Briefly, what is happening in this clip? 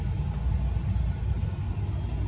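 Fendt 728 Vario tractor running steadily, heard from inside its cab as it pulls a baler along the swath: a steady low rumble.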